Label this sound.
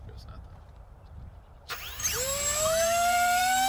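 model airplane motor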